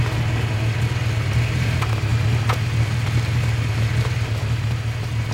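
Motorcycle engine idling with a steady low rumble, with a few faint clicks about two seconds in.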